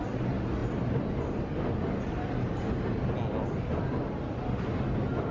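A loud, steady low rumble of background noise with no distinct events.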